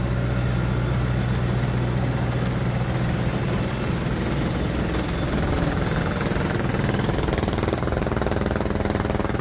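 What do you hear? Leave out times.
Deutz diesel engine of a Terex Finlay 883 mobile screener running steadily with a deep, even hum.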